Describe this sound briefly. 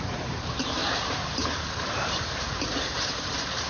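Spice paste (masala) sizzling in hot oil in a kadai while a metal spatula stirs and scrapes it, with scattered scraping clicks over a steady sizzle. The masala is being fried down until the oil separates.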